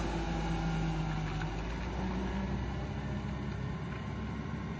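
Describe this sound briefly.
Volvo side-loader garbage truck with a Superior Pak body: the diesel engine runs and revs as the hydraulic arm grabs, lifts and empties a wheelie bin.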